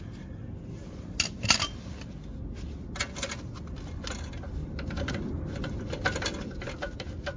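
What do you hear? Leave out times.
Hand socket ratchet clicking as it turns a nut on a Harley-Davidson Sportster's swing arm, in runs of quick, evenly spaced clicks mixed with scattered knocks of metal tools.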